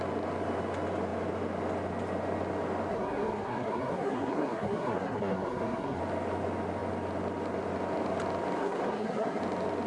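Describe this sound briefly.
Cabin noise of a Saab 340B: the steady drone of its twin General Electric CT7 turboprops and propellers on short final.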